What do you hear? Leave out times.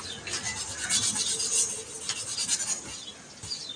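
A hand rubbing and smearing paint across a painted paper journal page.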